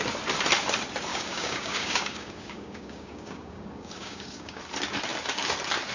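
Dry crinkling and rustling of something being handled, in two bouts of a few seconds each with a short quieter pause between.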